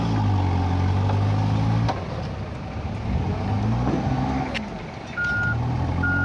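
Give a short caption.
A Case backhoe loader's diesel engine runs and revs up and down.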